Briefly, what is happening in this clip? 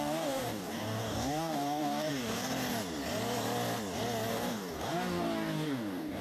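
Gas chainsaw cutting into western red cedar, its engine revving up and dropping back again and again as the chain bites into the wood.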